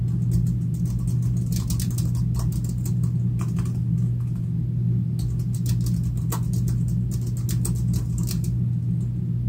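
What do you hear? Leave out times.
Typing on a computer keyboard.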